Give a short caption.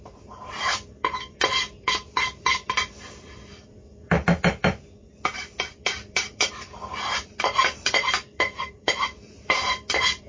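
Utensil scraping thick lemon filling out of a metal saucepan, with irregular scrapes and clinks against the pan.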